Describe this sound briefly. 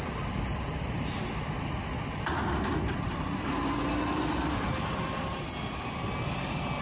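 Heavy diesel engines of a Mack LE front-loader garbage truck and a wheel loader running at a leaf pile.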